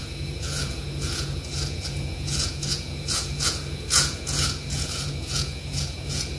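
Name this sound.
straight razor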